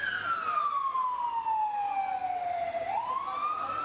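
Ambulance siren wailing: one slow downward sweep in pitch lasting about three seconds, then a quick rise back up near the end.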